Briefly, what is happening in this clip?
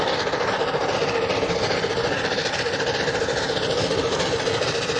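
Streamlined LNER A4 Pacific steam locomotive working a passenger train.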